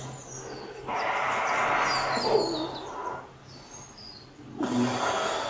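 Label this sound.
breathing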